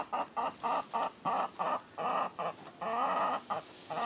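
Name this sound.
chicken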